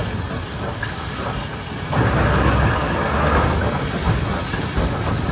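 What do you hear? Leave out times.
Historic electric tram rolling slowly along rails.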